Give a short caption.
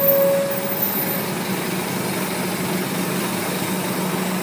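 Steady ambient background noise with a low, constant hum.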